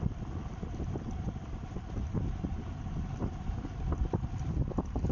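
Wind buffeting the microphone in irregular gusts over a steady low rumble from a running motorcycle.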